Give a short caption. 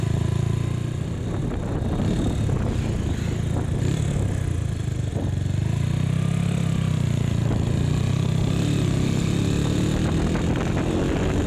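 Honda Megapro single-cylinder four-stroke engine in a Yamaha Mio scooter running while riding.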